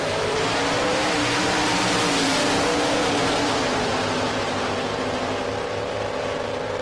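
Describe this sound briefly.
Two Super Stock drag cars, one an Oldsmobile Cutlass, launching off the line at full throttle.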